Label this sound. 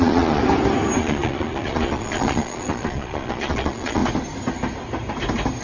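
train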